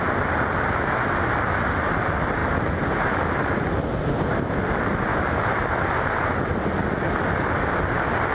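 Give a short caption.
Wind rushing over a helmet-mounted camera's microphone on a 2015 Yamaha FZ-07 motorcycle cruising at highway speed.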